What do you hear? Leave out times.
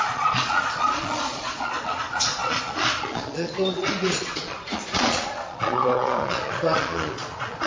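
A dog panting, with people chatting indistinctly in the background.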